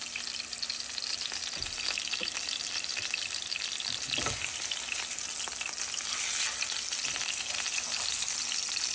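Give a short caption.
Tuna steaks sizzling in hot oil in a frying pan, a steady crackling hiss, with a few knocks of the spatula against the pan as a steak is turned.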